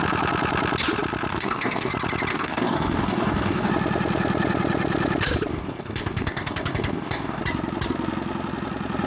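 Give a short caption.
A Petter M 4 hp single-cylinder stationary engine running steadily with a fast, even beat and sharp clicks over it. The sound gets louder and softer in stretches.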